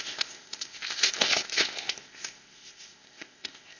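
Hockey trading cards being handled, slid and flipped through by hand: faint papery clicks and rustles, busiest in the first two seconds and sparser after.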